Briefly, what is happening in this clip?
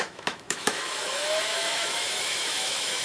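Electric screwdriver backing out the screws of a vacuum cleaner's bottom cover.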